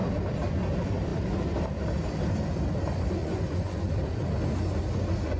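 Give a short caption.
Freight train of covered hoppers and tank cars rolling past, wheels clicking over the rail joints under a steady rumble.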